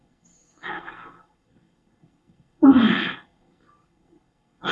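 A woman breathing out hard three times with effort while holding a core exercise, the middle breath the loudest.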